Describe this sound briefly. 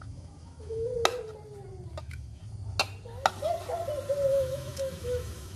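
A metal spoon clicking and scraping against a melamine bowl several times. Three long, wavering tones sliding down in pitch are heard in the background.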